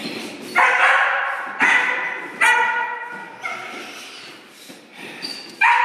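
A 15-week-old puppy barking: five loud, high-pitched barks, each starting sharply and tailing off, with the last one near the end.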